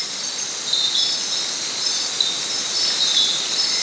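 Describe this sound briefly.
Rainforest night insect chorus: a steady high-pitched hiss with short, repeated high chirps scattered through it.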